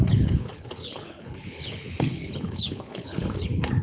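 A flock of Sardi rams crowding together in a pen, hooves shuffling and knocking on the ground, with an occasional sharp knock.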